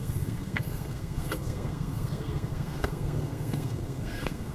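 Wind buffeting the camera microphone, a steady low rumble with scattered sharp clicks.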